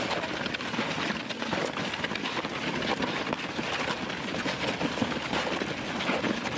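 Many snowshoes and trekking poles crunching and clicking on packed snow as a group walks uphill, a dense, steady run of crunches.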